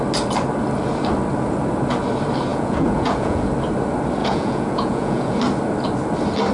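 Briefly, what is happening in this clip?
A man chewing a mouthful of lettuce and salad with his mouth closed.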